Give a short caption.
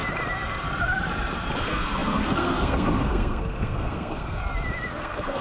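Sur-Ron electric dirt bike riding: the electric motor's whine rises and falls in pitch with speed over a low rumble of wind on the microphone.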